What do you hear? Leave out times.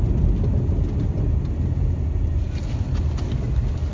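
Ford Mustang driving on a dirt road.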